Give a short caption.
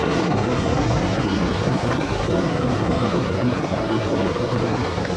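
Motorcycle engine running steadily as the bike rides along a campground road.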